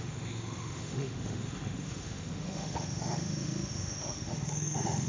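Outdoor background: a steady low rumble with faint distant voices. A thin, high, steady insect buzz starts about halfway through.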